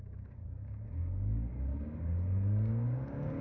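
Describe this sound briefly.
Turbocharged four-cylinder engine of a 2010 Chevrolet HHR SS, heard from inside the cabin, pulling hard several times.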